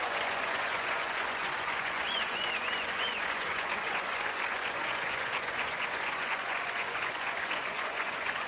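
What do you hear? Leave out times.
Large crowd applauding.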